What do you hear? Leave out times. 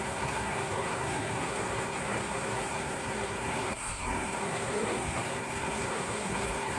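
Band sawmill machinery running steadily with a constant whine.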